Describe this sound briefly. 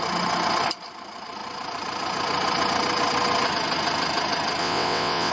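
Renault 651-4 tractor's diesel engine running while its front loader handles round bales. The engine note swells and drops several times and breaks off abruptly at a few points.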